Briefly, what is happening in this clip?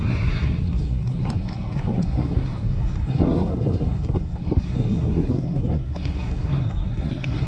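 Wind buffeting the camera microphone with a steady low rumble, over irregular knocks and rustles of hands handling a large fluke caught up in a mesh landing net and working at the tangled jig and line.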